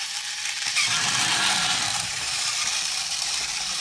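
Battery-powered motors and plastic gears of Tomy toy vehicles (Thomas and Bulgy the bus) whirring steadily; about a second in, the sound gets louder and deeper as the second toy joins in.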